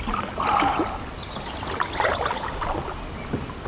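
Kayak paddle strokes: the blades dipping and splashing in the river water, with water trickling off them, and one sharp knock about two seconds in.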